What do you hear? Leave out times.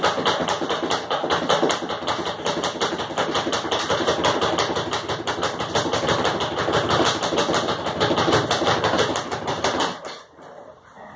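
Speed bag being punched in a fast, steady rhythm, rattling against its rebound platform.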